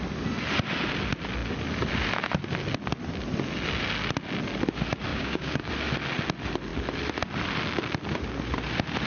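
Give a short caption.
Aerial firework shells bursting in a continuous barrage: rapid, closely packed bangs and crackling over a steady low rumble.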